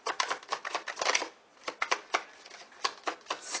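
A tarot deck being shuffled by hand, the cards flicking and slapping together in a quick run of clicks for about a second and a half. After a short pause come slower, scattered flicks.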